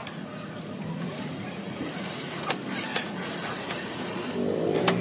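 A screwdriver working a screw behind a plastic scooter body panel: a few sharp clicks of metal tool on screw and plastic. A steady hiss runs through the middle.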